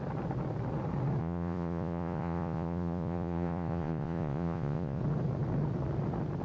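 Steady rumbling roar of the Energia rocket's engines carrying the Buran shuttle away after lift-off, an even, unbroken noise that holds its level throughout.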